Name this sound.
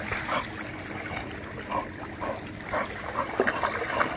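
water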